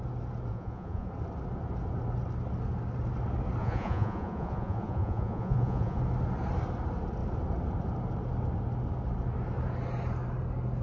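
Steady road and engine noise inside a moving car, with a constant low hum under the tyre rumble. Oncoming cars swish past three times, at about three and a half, six and ten seconds in.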